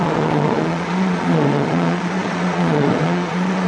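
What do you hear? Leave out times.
Countertop blender motor churning thick cornmeal batter as more cornmeal is poured in.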